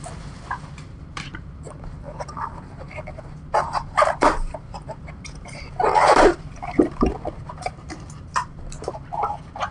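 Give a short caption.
A sealed box of baseball card packs being opened by hand: plastic wrap and pack wrappers tearing and crinkling as packs are ripped open and cards handled, in scattered short crackles and a few longer rips.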